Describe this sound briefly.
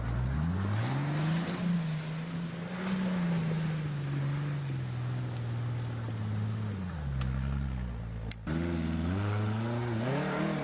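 Off-road 4x4 engines revving hard and dropping back under load, the pitch rising and falling again and again as they climb and crawl through the trial sections. The sound switches abruptly several times as one run cuts to the next.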